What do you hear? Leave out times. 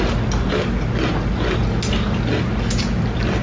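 Eating sounds while chicken wings are eaten: scattered small clicks and smacks of chewing and handling food, over a faint steady low hum.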